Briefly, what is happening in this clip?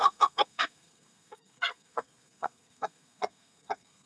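Partridge calling.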